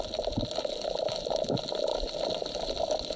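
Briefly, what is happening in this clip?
Underwater sound from a camera held while snorkeling: water gurgling and rumbling around the housing, with scattered sharp clicks and crackles.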